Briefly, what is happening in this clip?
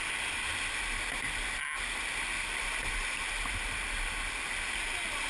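Whitewater rapids rushing steadily around a kayak, heard close from the boat.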